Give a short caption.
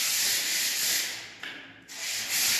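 Hand sanding of a cement-rendered wall: quick back-and-forth rasping strokes of an abrasive block on the rough plaster, smoothing out its imperfections.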